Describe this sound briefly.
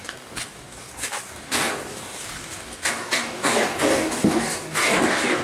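A thin corrugated steel roofing sheet being handled and pushed by hand: repeated clanks and rattles of flexing metal, with louder stretches of scraping and wobbling noise.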